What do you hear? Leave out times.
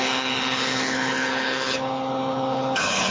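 Thickness planer running and planing an old salvaged boat timber, a steady machine hum that swells and dips as the board feeds through.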